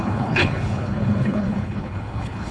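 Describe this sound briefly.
Sharp metal clinks and taps of tools and brake parts being handled during a disc brake job.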